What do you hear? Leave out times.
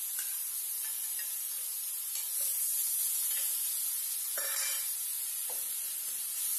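Mushrooms, garlic and canned tuna sizzling in oil in a nonstick wok, stirred with a wooden spatula.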